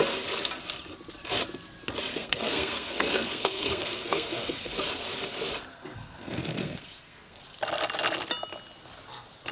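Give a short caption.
Hand-cranked metal meat grinder grinding walnuts: crunching and metallic rattling as the crank turns, in three spells with short pauses between them.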